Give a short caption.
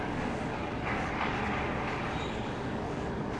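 Steady low rumble and hiss of background noise.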